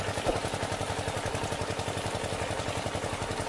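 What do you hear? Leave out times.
Miniature model diesel-engine water pump running with a fast, steady engine-like clatter.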